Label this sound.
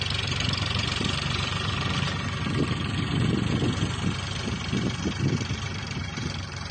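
tractor engine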